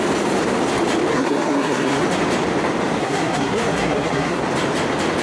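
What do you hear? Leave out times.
Vintage IRT subway cars of a New York City museum train passing on a steel elevated structure: a steady rumble with the clickety-clack of wheels over rail joints.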